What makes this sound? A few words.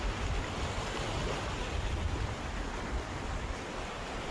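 surf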